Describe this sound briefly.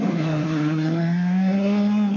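Lamborghini Centenario's V12 engine pulling away under throttle.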